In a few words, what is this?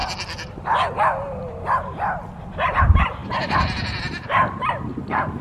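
goat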